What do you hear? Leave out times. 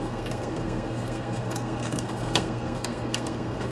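Sheet-metal top shield of an iBook G4 being set onto the laptop's frame and pressed into place by hand, giving a few light clicks and taps.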